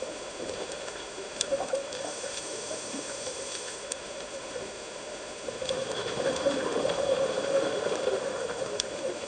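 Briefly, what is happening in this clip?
Scuba diver breathing through a regulator underwater.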